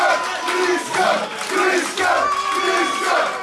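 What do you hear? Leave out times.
Concert crowd shouting and cheering, many voices at once.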